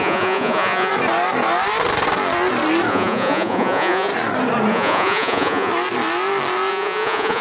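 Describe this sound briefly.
Nissan Z drift car sliding in a drift.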